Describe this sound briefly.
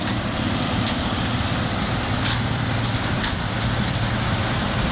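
John Deere 9880i STS combine harvesters working in standing maize, a steady loud drone of diesel engine and threshing machinery under a hiss of crop and machine noise.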